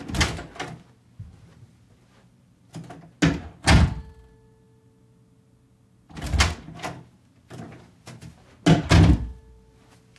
Door Open & Close 2 (Off-Axis)
Recording of a door being opened and closed, and then opened and closed again. Very slight footsteps (on carpet) can be heard. The microphone (Sennheiser MKH-50) was intentionally placed about 5 feet away from the door and aimed slightly off-axis so as to capture more of the natural room sound/reverb. I have another recording available of the exact same door and mic setup, but aimed on-axis for a more direct recording (it still has a slight bit of room sound - that was what I wanted for these two recordings).
Recorded into a Tascam 208i audio interface and into Adobe Audition. Very minor processing (low-cut at 80Hz to remove low-freq rumble).
foley, door, open, home, interior, carpet, reverb, space, close, clean, office, repeat, room, slam, shut